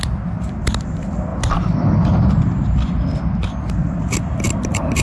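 Carving knife making small push cuts into wood: a series of short, sharp cutting clicks and scrapes, more of them close together near the end, over a low rumble that swells about two seconds in.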